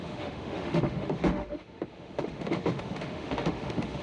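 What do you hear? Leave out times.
Airflow rushing through a glider cockpit, with irregular clunks and rattles as the pilot works the landing-gear lever; the undercarriage is not coming down.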